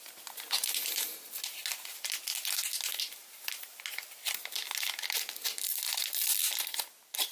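Thin plastic bags crinkling as hands handle and open a pack of trading cards, in quick irregular crackles with a short pause about six and a half seconds in.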